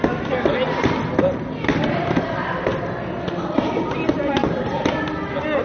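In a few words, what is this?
strike pad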